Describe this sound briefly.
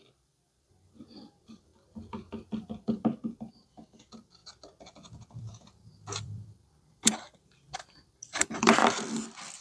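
Plastic dolls and a small plastic toy first-aid case handled by cloth-gloved hands.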